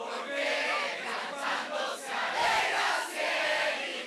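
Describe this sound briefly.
A crowd of football fans celebrating a goal.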